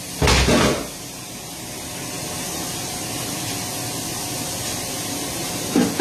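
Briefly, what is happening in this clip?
Kitchen tap running into a stainless-steel sink.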